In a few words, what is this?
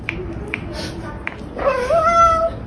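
cat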